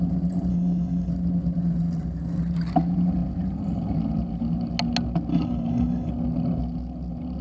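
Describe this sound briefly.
Bicycle rolling on a paved trail, heard through a handlebar-mounted camera.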